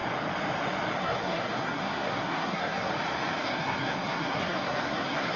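Handheld gas torch burning with a steady, even hiss, its flame warming heat-shrink tubing over a low-voltage wire splice until it shrinks.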